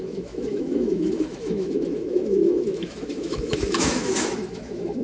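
Domestic pigeons cooing continuously, several calls overlapping. A short rustling burst comes about three and a half seconds in.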